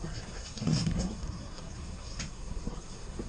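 A boat motor running steadily underneath, with short irregular clicks and rustles of a fishing reel and line as a hooked coho is played on a bent rod.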